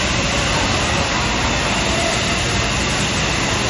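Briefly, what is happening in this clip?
Steady, loud rushing noise with no clear pitch, holding level throughout.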